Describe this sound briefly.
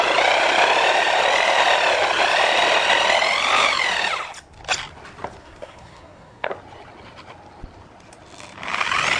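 Power drill spinning an adjustable circle hole cutter through a pine board, its motor whine rising and falling as the cutter bites into the wood.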